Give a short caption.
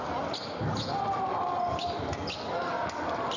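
Fencers' shoes thudding and squeaking on the piste during footwork, with many sharp footfalls and a few short rising squeaks. A hubbub of voices fills the large hall.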